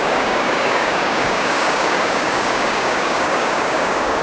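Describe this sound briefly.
Sea surf washing onto a sandy beach: a steady rush of waves.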